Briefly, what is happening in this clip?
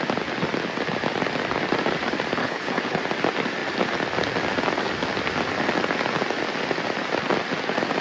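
Heavy rain pouring steadily, a dense patter of individual drops hitting surfaces.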